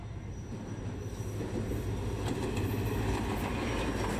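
Pakistan Railways HGMU-30R diesel-electric locomotive hauling an express train past at speed, its engine rumble steadily growing louder as it draws close. From about halfway the wheels clatter and click over the rails as the locomotive and first coaches go by.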